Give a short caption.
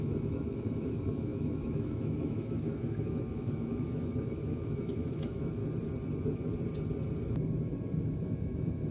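Kerosene heater running, a steady low rumble that fills the space.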